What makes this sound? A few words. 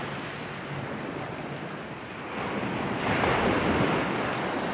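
ocean waves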